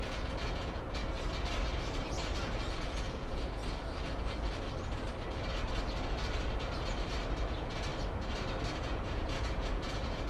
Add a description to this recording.
hum of the fan + rattle of air-conditioning grating covering the machine. dominating the atmosphere of this peaceful garden